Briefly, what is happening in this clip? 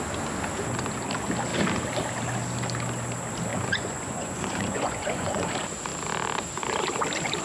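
Kayak paddle splashing in the water over several strokes.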